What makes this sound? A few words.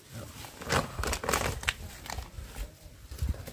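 plastic bag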